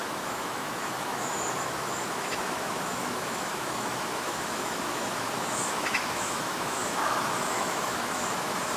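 Steady background noise of distant road traffic, with a faint high-pitched tone coming and going.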